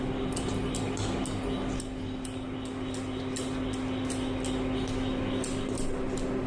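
A wire whisk stirring dry flour mix in a stainless steel bowl, its wires ticking and scraping against the metal unevenly, about three sharp ticks a second.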